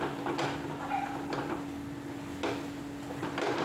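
Wooden spatula scraping and knocking against a non-stick kadai as thick bread halwa is stirred, in a handful of separate strokes, with a cluster near the end.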